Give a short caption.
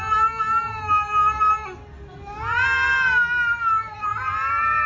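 Domestic cat yowling at another cat in a face-off: long, drawn-out, wavering howls of threat.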